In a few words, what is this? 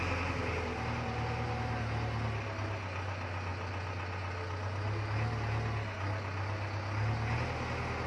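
backhoe engine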